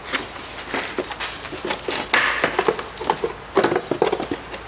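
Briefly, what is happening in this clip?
The plastic wheel-arch liner of a Smart Fortwo 451 is being pulled and flexed out of the rear wheel arch: a run of irregular clicks, cracks and scrapes as it comes away from its mounts.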